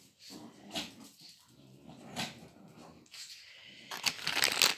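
A small dog making short, low vocal sounds, then a louder scratchy, rustling noise from about four seconds in.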